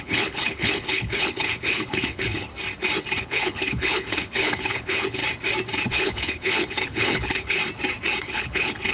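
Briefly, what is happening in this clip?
Agawa folding bow saw with its all-purpose blade cutting through a hophornbeam (ironwood) log, a fast, even back-and-forth rasp of steady strokes.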